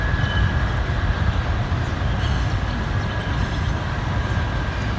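Distant diesel locomotive hauling a cane train, a steady low rumble, with a faint steady high tone running through it.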